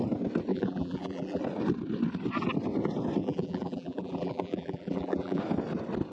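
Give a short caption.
Alpine slide sled running down its trough.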